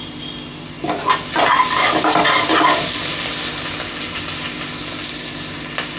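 A metal slotted spoon scraping and stirring onions in an open aluminium pressure cooker, a quick run of scrapes between about one and three seconds in, then a steady frying sizzle that slowly fades. A single click near the end.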